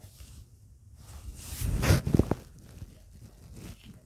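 Cloth and a tape measure being handled on a table: a rustling scrape that swells about one and a half seconds in and peaks around two seconds with a few small clicks, then fades.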